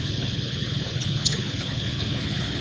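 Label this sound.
monkey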